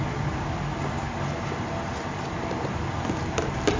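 Steady background hiss with faint rustles and light taps as a cardboard phone box and its plastic wrap are handled, one slightly louder click near the end.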